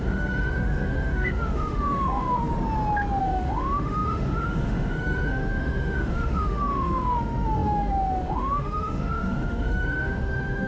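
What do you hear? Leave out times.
Emergency vehicle siren on wail: each cycle rises quickly.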